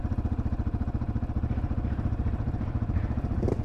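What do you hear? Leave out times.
ATV engines running.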